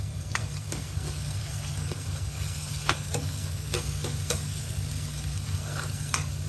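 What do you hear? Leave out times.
Chopped onion frying in hot oil and ginger-garlic paste in a kadhai, sizzling.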